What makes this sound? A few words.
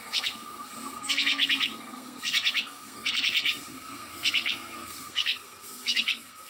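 bird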